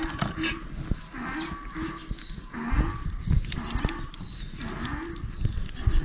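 Cattle mooing: a string of short calls about a second apart, with a few dull thumps among them.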